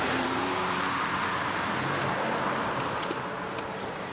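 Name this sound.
car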